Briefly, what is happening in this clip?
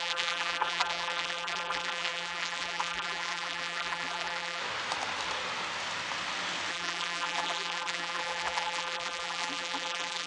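HO-scale model freight cars rolling past on track: a steady rushing rattle of the small wheels on the rails.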